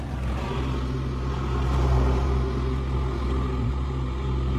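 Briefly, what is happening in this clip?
Vermeer mini skid steer's engine running, swelling and easing with the load as it scrapes up raked debris, with a few short knocks from the attachment.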